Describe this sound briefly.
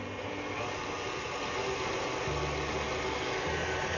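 KitchenAid Artisan stand mixer running.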